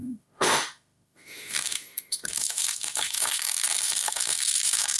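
Cellophane wrapper on a stack of baseball cards crinkling and tearing as it is pulled open, building up from about one and a half seconds in. A single sharp knock about half a second in.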